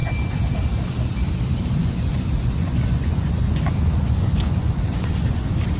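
Slow footsteps on a wood-chip mulch path, with a few faint ticks, over a steady high insect drone and a constant low rumble.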